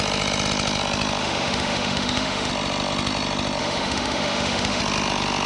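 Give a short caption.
Stihl chainsaw running and cutting wood.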